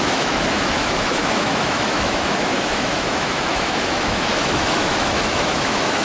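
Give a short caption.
Sea surf washing steadily over a rocky shore, with wind on the microphone giving a couple of brief low bumps.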